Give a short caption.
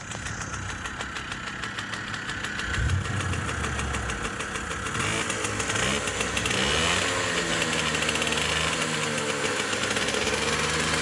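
Puch moped's small two-stroke single-cylinder engine running steadily on its stand, with a fast even beat.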